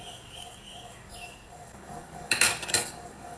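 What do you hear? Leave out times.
Stainless-steel bowl and spoon clanking.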